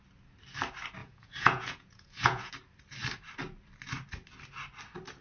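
Kitchen knife slicing a red kapya pepper into thin julienne strips on a wooden cutting board: about a dozen uneven knife strokes knocking on the board, the loudest about one and a half seconds in.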